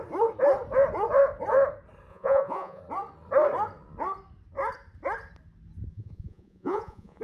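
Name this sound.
dog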